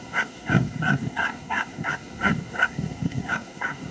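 Slate pot turkey call (Beard Hunter Purr & Cluck pot) played with a striker, making a run of soft hen yelps, about three short notes a second: hen talk.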